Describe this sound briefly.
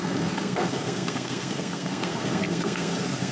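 Kitchen handling sounds: a stainless steel pot, its glass lid and utensils clattering on a ceramic hob, with three louder clanks.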